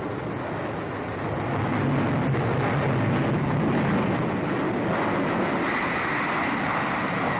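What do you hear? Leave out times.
The jet engines of a Boeing B-47 Stratojet, a six-engine turbojet bomber, running loud.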